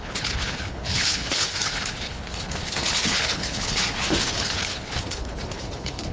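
Plastic release film crinkling and crackling as it is peeled back off a Resisto self-adhered membrane and the sticky sheet is pressed down, in two spells of rustling.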